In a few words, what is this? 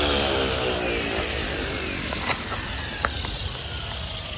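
RC helicopter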